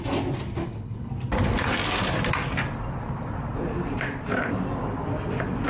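A loud rustle and clatter about two seconds in, ending in a sharp click, then a chef's knife slicing strawberries on a plastic chopping board, the blade knocking the board about four times.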